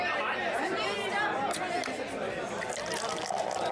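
Several people's voices chattering, with a few sharp clicks about halfway through and near the end.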